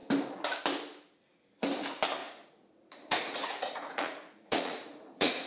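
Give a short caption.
Foosball table in fast play: about a dozen sharp, ringing clacks as the ball is struck by the plastic figures and knocks against the table and rods, coming in irregular clusters with short pauses between.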